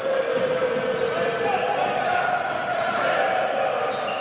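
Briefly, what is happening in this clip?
Basketball being dribbled on a hardwood court during live play, the bounces ringing in a large hall over a steady din of voices.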